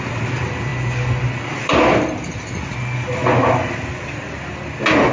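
Dump truck engine running steadily with its tipper bed raised, broken by two loud metal bangs, one about one and a half seconds in and one near the end, and a softer knock between them, as the hanging tailgate swings and bangs against the body.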